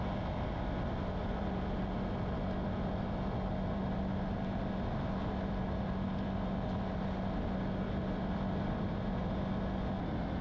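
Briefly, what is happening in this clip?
Motorcycle engine running steadily on the move, under a constant rush of wind and road noise.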